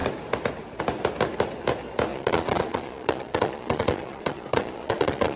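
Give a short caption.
Fireworks and firecrackers going off without a break: a dense, rapid barrage of sharp bangs and crackles, with louder bursts scattered through it.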